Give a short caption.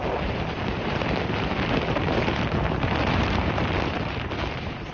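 Wind buffeting the microphone, with the running noise of a moving intercity passenger train on the track beneath it. It is recorded from an open door of the train.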